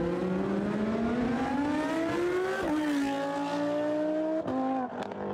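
Lamborghini Huracán's V10 accelerating hard past, its pitch climbing steadily for about three and a half seconds, then falling sharply at an upshift and climbing again. A second drop in pitch comes near the end.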